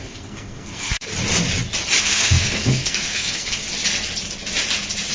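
Wood fire crackling in a wood-burning stove. The crackle grows louder and brighter about a second in, with a couple of soft low knocks soon after.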